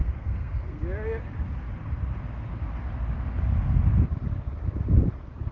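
Low, uneven rumble of wind buffeting the microphone, with a brief louder gust about five seconds in.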